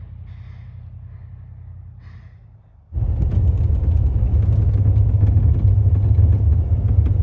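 A faint low hum for about three seconds, then a sudden cut to a loud, steady low rumble inside a Ram pickup's cab as it drives on a snow-covered dirt road, with frequent small rattles and knocks.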